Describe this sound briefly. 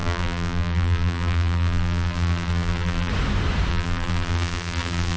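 City street traffic.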